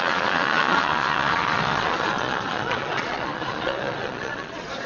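Theatre audience laughing at a stand-up punchline, swelling at the start and dying away gradually.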